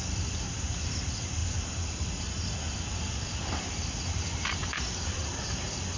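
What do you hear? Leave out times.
Crickets chirping over a steady low background rumble.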